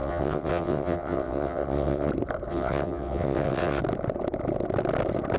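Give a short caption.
Wind rushing over the microphone during a fast mountain-bike descent, with rattles and knocks from the bike over bumps in the dirt trail.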